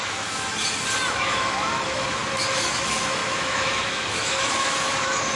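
Spinning amusement-park flat ride running: a steady mechanical hum with a constant tone, under a background of people's voices and a few short clinks.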